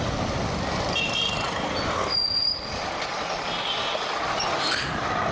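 Steady riding noise on a Kawasaki Ninja 650 parallel-twin motorcycle at low speed: a continuous rumble of engine, tyres and wind on the microphone, with a few brief faint high-pitched tones from around it.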